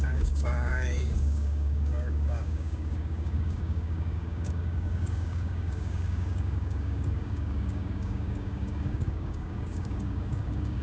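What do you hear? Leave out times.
Steady low road rumble of engine and tyres inside a car's cabin as it merges onto and cruises along a freeway.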